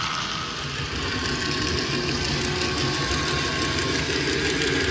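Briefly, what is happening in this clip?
N gauge model diesel multiple unit running along the track.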